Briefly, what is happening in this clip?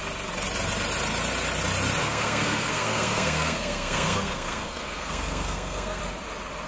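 Farmtrac 60 tractor's three-cylinder diesel engine running under load as its front dozer blade pushes soil.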